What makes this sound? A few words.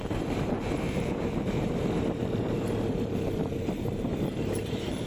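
motorcycle engine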